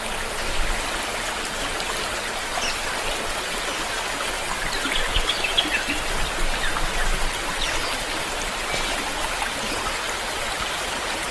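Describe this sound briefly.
Shallow river water running over rocks and riffles, a steady rushing, with a few faint high chirps over it.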